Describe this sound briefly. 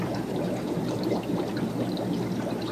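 Steady trickling and bubbling of aquarium filters, with a low steady hum underneath.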